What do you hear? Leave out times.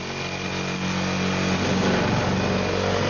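Electric jigsaw cutting a circular hole through the plastic, foam-insulated lid of an ice chest.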